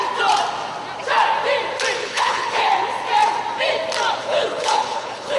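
Cheerleading squad shouting a chant in unison, voices held on long shouted notes, cut through by sharp hits that keep time about twice a second.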